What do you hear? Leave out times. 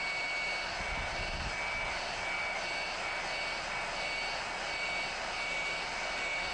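Heat gun running steadily, a rush of air with a thin high whine from its fan motor, as it blows hot air onto heat shrink tubing to shrink it.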